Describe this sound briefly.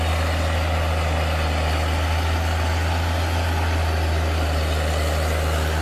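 Six-rotor drone's motors and propellers running with a steady hum.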